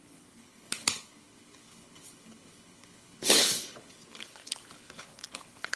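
Scattered clicks of computer keys, a pair about half a second in and a quicker run near the end, with a short burst of rustling noise about three seconds in, the loudest sound.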